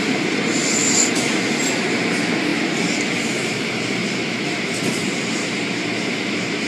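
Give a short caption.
Automatic tunnel car wash running: a steady wash of water spray and machine noise as the hanging cloth curtains sweep over a car.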